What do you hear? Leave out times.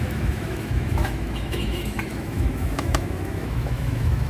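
Steady low rumble of street traffic, with a few sharp clicks and clinks of utensils and containers at a street-food stall.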